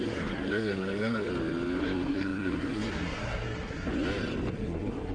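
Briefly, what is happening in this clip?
2001 Kawasaki KX250's single-cylinder two-stroke engine ridden along a trail, its revs rising and falling again and again as the throttle is worked.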